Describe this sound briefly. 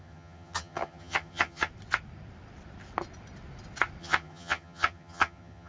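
Chef's knife dicing peeled apple on a wooden cutting board.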